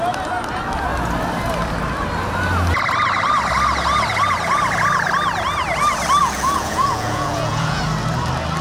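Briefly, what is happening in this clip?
Police motorcycle sirens sounding, several overlapping rising and falling wails.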